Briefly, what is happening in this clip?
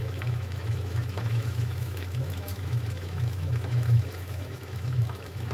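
Batter-topped tofu fritters deep-frying in hot oil in a pan: steady sizzling and crackling with scattered sharp pops, as the pieces are turned over with metal tongs.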